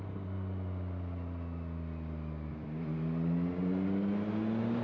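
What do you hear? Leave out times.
Yamaha MT-09's 890 cc inline three-cylinder engine heard from the saddle while riding, shifting through the gears.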